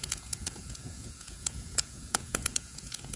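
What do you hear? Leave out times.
Wood fire crackling faintly in a metal fire bowl.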